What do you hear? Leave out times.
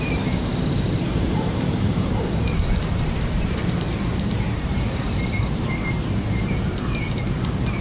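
Outdoor ambience.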